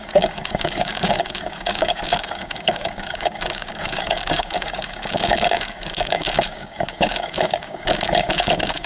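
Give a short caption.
Bicycle rolling over a rough, rutted dirt track, rattling and clicking unevenly as the tyres hit bumps and stones, with louder knocks now and then.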